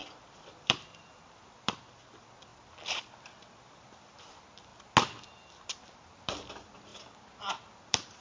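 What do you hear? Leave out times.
A basketball bouncing and thudding on a paved driveway: about ten irregular thuds.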